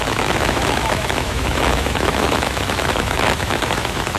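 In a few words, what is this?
rain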